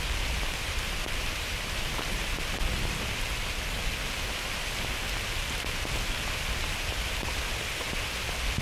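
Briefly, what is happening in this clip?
Steady rain falling, with separate heavy drops now and then landing close by as sharp taps.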